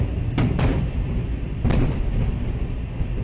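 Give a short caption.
Aerial firework shells bursting in rapid clusters of sharp bangs over a steady low rumble.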